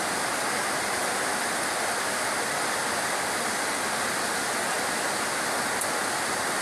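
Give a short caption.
Heavy rain pouring down on palm trees, a dense, even hiss of falling water that holds steady throughout.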